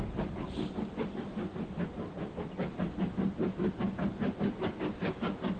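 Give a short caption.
Steam locomotive working a train, its exhaust beating in a quick, steady rhythm over a constant hiss of steam.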